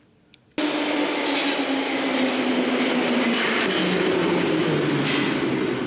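London Underground tube train running into the platform: a loud rush of wheel and air noise that cuts in suddenly about half a second in, with a motor whine falling steadily in pitch as the train slows.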